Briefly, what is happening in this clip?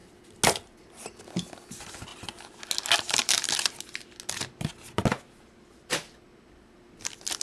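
Plastic and foil wrapping of a 2020-21 Upper Deck Stature hockey card box being torn open and crinkled by hand. Scattered clicks and taps of handling come first.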